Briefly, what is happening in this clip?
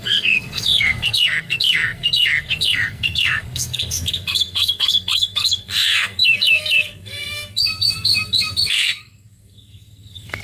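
Javan myna (jalak kebo) singing.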